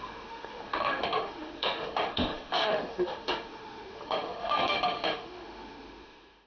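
Steel kitchen utensils and bowls clattering around a dosa griddle on a gas stove: several quick clusters of clinks and knocks, with one heavier thump about two and a half seconds in.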